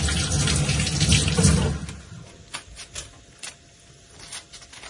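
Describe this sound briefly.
Kitchen tap running onto cut limes and lemons in a stainless-steel colander.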